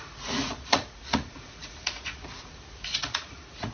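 Clear plastic stackable organizer drawers and small jars being handled and moved on a dresser top: a handful of sharp plastic clicks and knocks, the loudest two close together about a second in, with some rubbing between them.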